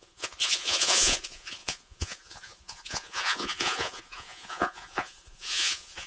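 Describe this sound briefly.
A paper envelope being torn open and handled.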